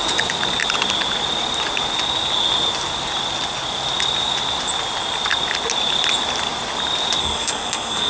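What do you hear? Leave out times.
Crickets trilling steadily at one high pitch, with a faint low hum underneath and scattered small clicks.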